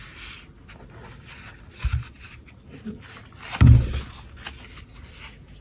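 Hands handling Oakley Fall Line M snow goggles: soft scratchy rustling of the elastic strap, frame and pouch. There is a short dull knock about two seconds in and a louder one about three and a half seconds in.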